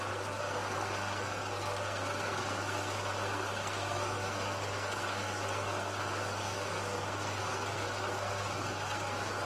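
Milling machine running steadily with a constant low hum, its spindle turning an edge finder.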